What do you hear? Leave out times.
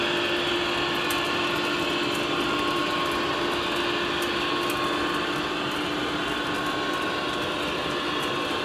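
O-scale model freight train of auto-rack cars rolling steadily along three-rail track: a continuous rattle and rumble of metal wheels on the rails, with a steady hum and faint scattered clicks.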